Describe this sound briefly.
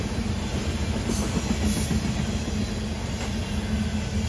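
Freight train of tank cars rolling past, steel wheels running over the rails with a steady rumble.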